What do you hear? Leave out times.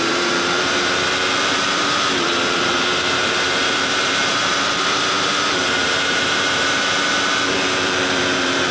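Aprilia RSV4 Factory's V4 engine at racing revs, heard from the rider's position.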